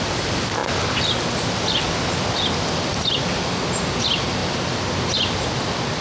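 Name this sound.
bird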